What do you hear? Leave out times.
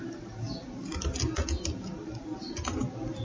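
Computer keyboard being typed on: a quick, irregular run of faint key clicks.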